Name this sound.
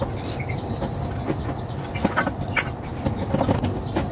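tie rod end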